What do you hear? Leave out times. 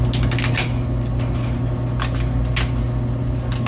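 Scattered small clicks and taps of selection labels being pried out, flipped and pushed back into the front label strip of a Crane vending machine candy tray, over a steady low hum.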